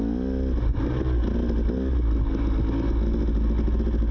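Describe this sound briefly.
Dirt bike engine running while riding a muddy trail, heard from on the bike, steady with the revs rising and falling several times.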